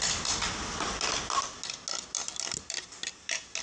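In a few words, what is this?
doll tapping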